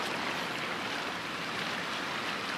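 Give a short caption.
Seawater washing and lapping close by.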